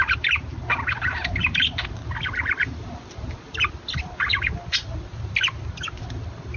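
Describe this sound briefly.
Exhibition (English) budgerigar chirping and chattering softly on and off.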